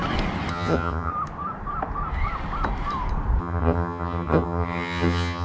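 Spinning reel being wound against a hooked fish on a kayak, with scattered light clicks and knocks over wind and water noise. In the first half a wavering bird call rises and falls for a couple of seconds.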